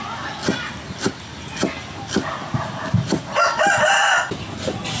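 Cleaver chopping stalks on a wooden cutting board, a sharp stroke roughly every half second. A rooster crows once near the end, about a second long and louder than the chopping.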